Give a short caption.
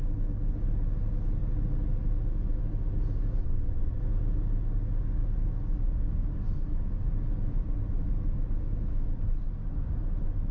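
Inside a Mercedes-Benz Sprinter van's cab while driving: a steady, deep rumble of engine and tyre noise at road speed.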